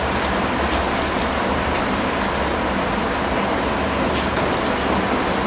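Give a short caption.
Steady rain falling on surfaces.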